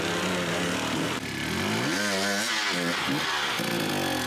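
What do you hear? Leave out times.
Dirt bike engines revving hard and repeatedly, the pitch rising and falling again and again as the bikes work up a steep forest climb.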